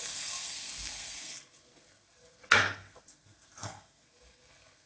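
Finely chopped onion dropped into hot oil in a pot, sizzling with a steady hiss that cuts off suddenly about one and a half seconds in. A loud knock of kitchenware near three seconds in, then a lighter one about a second later.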